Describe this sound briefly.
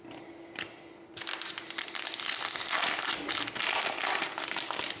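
Hockey trading cards and their packaging being handled.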